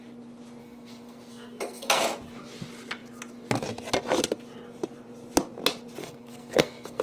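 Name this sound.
fork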